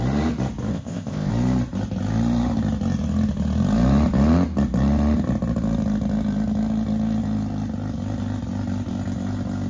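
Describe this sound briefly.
Turbocharged rotary engine of a rotary-swapped Suzuki Sidekick running, revved in frequent short blips.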